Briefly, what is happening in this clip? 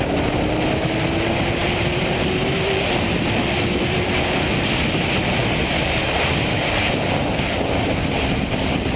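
Suzuki GSX-R inline-four sportbike at track speed, its engine heard under a heavy, steady rush of wind and road noise. The engine pitch rises and falls with throttle and gears.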